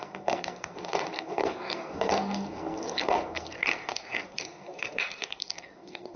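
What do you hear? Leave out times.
Close-miked chewing of square slate pieces: many sharp, irregular crunches as the slate is bitten and ground between the teeth.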